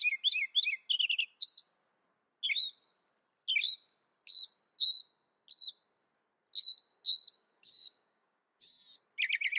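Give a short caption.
Northern mockingbird singing: a string of varied phrases, each made of one note type repeated several times before it switches to the next.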